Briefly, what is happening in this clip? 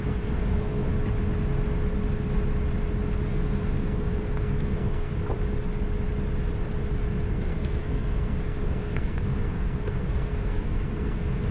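Boeing 787-9 Dreamliner cabin noise: a steady low rumble with a constant hum above it, and a couple of faint clicks.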